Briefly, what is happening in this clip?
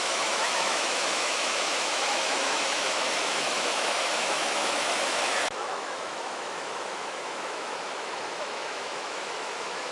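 Waterfall cascading down tiered falls into pools: a steady rush of falling water.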